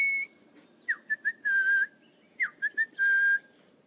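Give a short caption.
A person whistling an impression of an orange-breasted bush-shrike's call.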